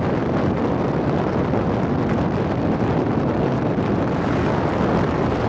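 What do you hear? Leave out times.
Steady wind rush buffeting the microphone on the bow of a small boat under way.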